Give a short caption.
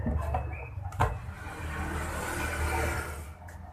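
Hands handling and fitting cut plastic pipe sections on a workbench.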